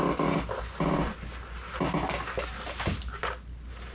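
Long-pile four-way-stretch faux fur rustling as hands pull and smooth it over a sculpted head, in a run of short scratchy bursts that thin out after about three seconds.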